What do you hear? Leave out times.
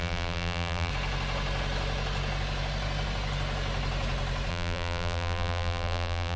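Diesel engine of a Thaco truck overloaded with acacia logs, running steadily at low revs as the truck crawls over a rough dirt track.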